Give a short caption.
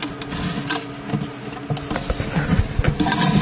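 Hands handling a Tiko delta 3D printer's plastic body and parts.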